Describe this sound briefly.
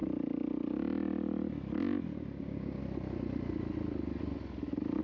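Small vehicle engine running continuously at a fairly steady speed, its pitch wavering slightly, with a few brief dips in loudness.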